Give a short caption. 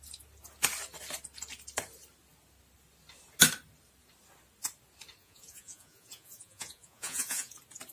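Metal spoon spreading mayonnaise over a layer of chopped mushrooms: irregular wet scraping and squishing.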